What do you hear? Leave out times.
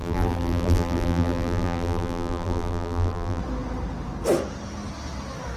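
Road vehicle passing on the street.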